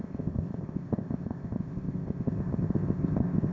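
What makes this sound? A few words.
rocket launch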